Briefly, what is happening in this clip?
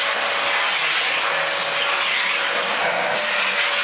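Vacuum cleaner running steadily with a constant whine while its hose nozzle is run over a cat's fur.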